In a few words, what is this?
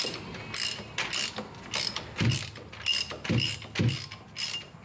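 ratchet wrench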